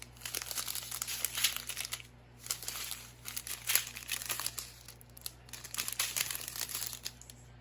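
Clear plastic strips of small diamond painting drill bags crinkling as they are handled and spread out by hand, in irregular crackles.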